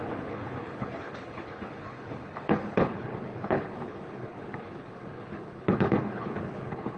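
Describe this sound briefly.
Aerial firework shells bursting in sharp, separate bangs, each with a short tail.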